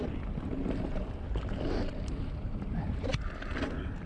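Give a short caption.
Mountain bike riding fast down a dry dirt track: wind buffeting the microphone over the steady rumble of tyres on dirt, with scattered knocks and rattles from the bike over bumps and ruts.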